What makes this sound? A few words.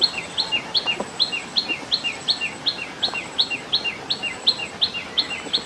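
bird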